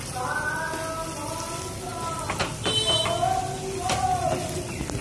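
Wooden spatula stirring cooked pulao in a nonstick pan: soft rustling of the rice with a few light knocks of the spatula against the pan.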